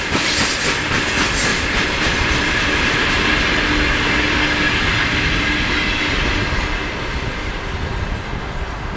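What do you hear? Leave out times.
Loaded freight train's wagons rolling past, the wheels clattering rhythmically over the rail joints.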